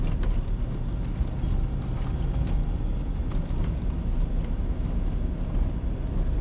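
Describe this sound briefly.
Vehicle interior noise while driving on a snow-packed road: a steady low rumble of engine and tyres, with a few light knocks.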